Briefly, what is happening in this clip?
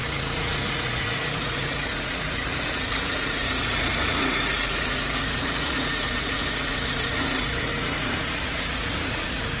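Nissan GA16 1.6-litre twin-cam 16-valve four-cylinder engine idling steadily.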